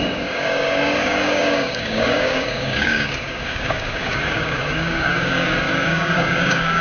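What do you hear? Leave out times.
Banger race car engines running hard and revving, the engine note climbing and dropping again several times as the cars accelerate and lift off. Occasional knocks and bangs of cars hitting each other and tyre noise on the dirt track come through.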